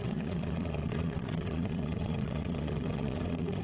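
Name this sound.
boat motor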